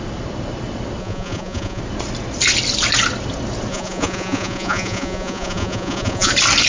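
Ladlefuls of steeped sumac water poured through a fine mesh strainer, splashing twice, about two and a half seconds in and again about six and a half seconds in, with a few faint drips between.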